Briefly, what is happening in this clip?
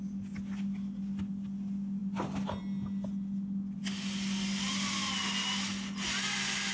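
Power drill boring a hole through 2-inch PVC pipe.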